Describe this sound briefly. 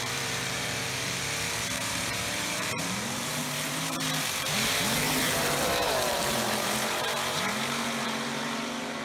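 Nostalgia gasser drag cars' engines revving and running hard down the strip, the engine pitch sweeping up and down.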